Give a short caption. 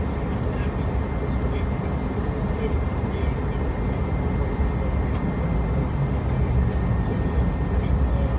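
Airliner cabin noise on approach: the engines and airflow make a steady low roar, with a thin steady whine above it.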